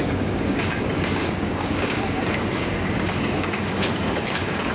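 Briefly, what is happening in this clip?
Alco RS-1 diesel-electric locomotive passing with its train.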